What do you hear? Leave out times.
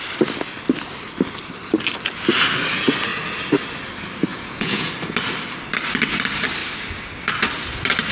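Lesli 'Böser Chef' 100-shot star tube (Leuchtkugelrohr) firing.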